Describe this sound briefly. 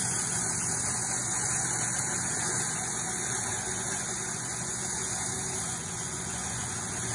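Pressure washer running steadily: a constant engine hum under the hiss of water jets from a flat surface cleaner passing over wet limestone paving.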